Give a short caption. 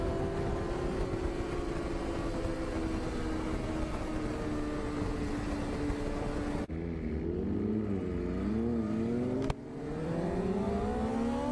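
Sport motorcycle engine at speed, its pitch climbing in long sweeps as it accelerates and dropping back at gear changes, with wind rushing over the microphone.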